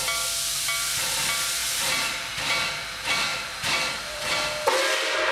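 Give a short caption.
Nickel Plate Road 765, a 2-8-4 Berkshire steam locomotive, approaching slowly with a steady hiss of steam and a repeating ringing.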